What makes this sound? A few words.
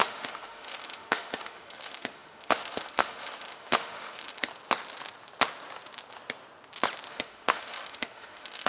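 firework cake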